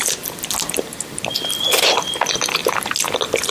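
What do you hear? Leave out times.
Close-up eating by hand: fingers squishing and mixing rice with dal and mashed potato on a plate, with wet chewing and many small irregular clicks and crackles.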